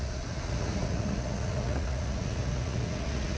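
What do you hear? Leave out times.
Steady rush and low rumble of airflow over an engineless Schleicher ASK 21 glider's canopy and fuselage, heard inside the cockpit in flight.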